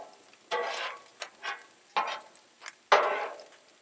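Metal spatula scraping and clinking against the steel cooktop of a Blackstone griddle while scooping fried rice, a run of short sharp scrapes about one or two a second.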